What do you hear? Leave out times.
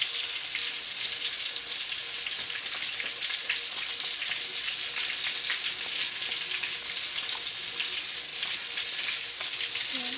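Stuffed milkfish frying in hot oil in a pan: a steady, dense sizzle with fine crackling from the bubbling oil.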